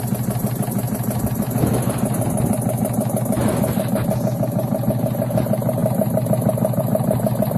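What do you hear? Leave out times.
Restored Jensen #50 model steam engine running steadily with a fast, even mechanical beat, turning a little slow, with a few light clicks along the way.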